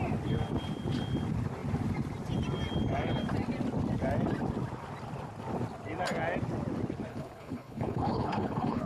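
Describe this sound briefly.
A boat running on open water, with wind buffeting the microphone and a jumble of voices throughout.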